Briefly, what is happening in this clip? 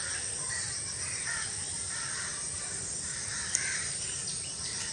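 Crows cawing repeatedly, with other birds calling, over a steady high-pitched tone.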